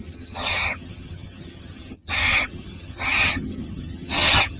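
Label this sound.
barn owl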